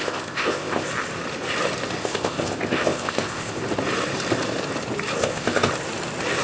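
A person army-crawling over stone paving: clothing and body scraping across the pavers in repeated strokes, about one a second, with a few small clicks.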